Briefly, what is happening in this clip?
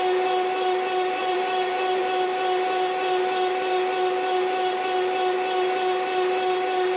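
Sunbeam 1000hp's rebuilt rear V12 aero engine being spun over on its electric starter with the spark plugs out, a steady, even whine that holds its pitch throughout. This is the cranking used to build oil pressure and prime the water pipes before a start is tried.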